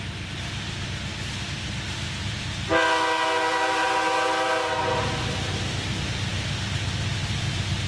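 Diesel locomotive's air horn sounds one blast of about two seconds, starting about two and a half seconds in. Under it runs the steady rumble of the approaching train.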